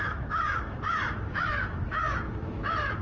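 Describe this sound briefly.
A crow cawing.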